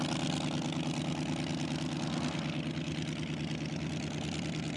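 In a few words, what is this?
boat engine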